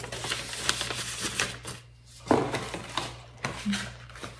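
Paper and cardstock packaging rustling and crinkling as it is handled, with small scrapes and taps.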